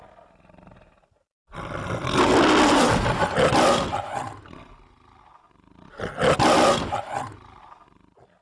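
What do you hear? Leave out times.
The Metro-Goldwyn-Mayer logo's trademark lion roar.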